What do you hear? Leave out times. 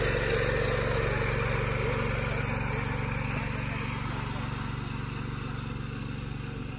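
5.5 HP diesel power weeder running under load, its rotary tines churning soil.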